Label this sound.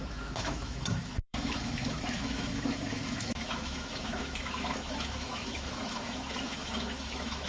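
knocking, water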